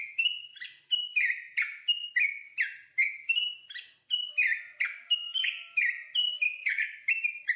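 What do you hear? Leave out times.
Yellow-vented bulbul (trucukan) singing loud and clear: fast runs of short, bubbly, downslurred notes, broken by brief pauses a few times.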